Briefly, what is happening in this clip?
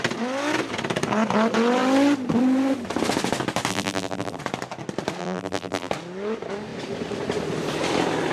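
Rally car engines revving hard, their pitch climbing again and again through gear changes, with sharp exhaust bangs and crackles between the shifts.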